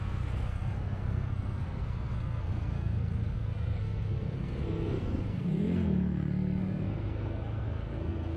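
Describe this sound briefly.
Honda CB150X's single-cylinder engine running under way, heard from on board with steady wind and road noise.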